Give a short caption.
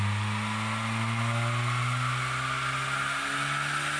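Toyota Corolla E90 engine pulling up through the revs under load on a chassis dyno, its exhaust note climbing slowly and steadily in pitch.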